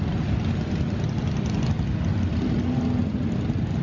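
A line of motorcycles riding past one after another, their engines running steadily together.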